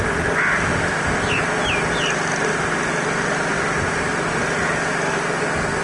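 Outdoor ambience on a camcorder microphone: a steady hiss of wind and distant traffic, with a low rumble of wind on the mic at the start. A bird calls once about half a second in, then three short falling chirps follow in quick succession.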